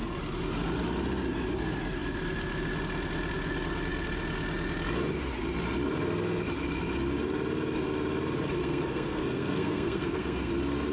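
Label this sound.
car engine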